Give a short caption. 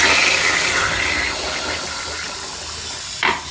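An Eljer Sanus commercial toilet flushing a load of toilet paper.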